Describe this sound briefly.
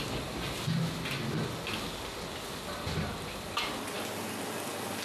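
Steady sizzling hiss of leafy greens stir-fried in a wok over a gas flame, with a few sharp clanks and knocks of the metal spatula and ladle against the wok.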